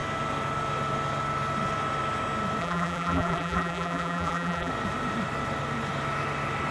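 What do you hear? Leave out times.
Diesel delivery truck's engine running steadily to power its knuckle-boom crane while the crane lifts a pallet of roof tiles, with a steady high whine over the engine.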